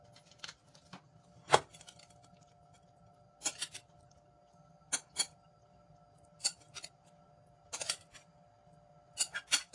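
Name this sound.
kitchen utensils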